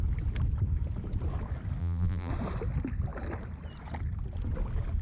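Wind rumbling on the microphone over water sloshing against a fishing kayak as it is paddled, with a splashier stretch about halfway through and a few light knocks.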